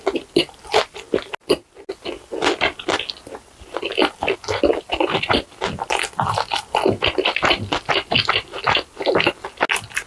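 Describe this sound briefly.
A person chewing a mouthful of thick pan-dough pizza crust.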